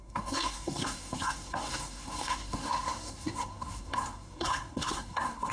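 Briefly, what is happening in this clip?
Ghee-fried vermicelli being stirred in a pan.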